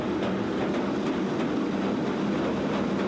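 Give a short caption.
Two Woodway Curve non-motorised treadmills with runners on them, their slatted belts making a steady clatter that grows slightly louder.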